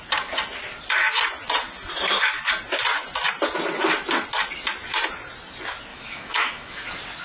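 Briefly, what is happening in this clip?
A toddler babbles briefly.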